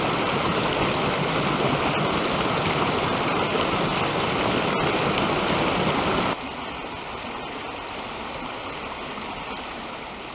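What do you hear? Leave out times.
Creek water rushing over rock ledges in a small cascade.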